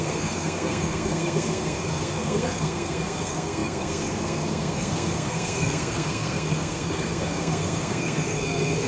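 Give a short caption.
Puffed-rice (muri) making machine running: a steady, even mechanical drone and hiss from the rotating roasting drum and its belt drive.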